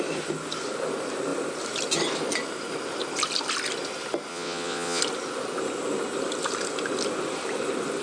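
Rice being washed by hand in a clay bowl: water poured in from a steel vessel and the grains swished and rubbed, with a steady watery hiss broken by small splashes and drips.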